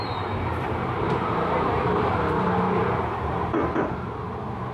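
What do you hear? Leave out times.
Cooking at a gas stove with a saucepan.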